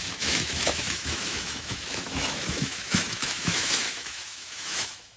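Bubble wrap rustling and crinkling as it is pulled off a boxed figure, with many small crackles, dying down about five seconds in.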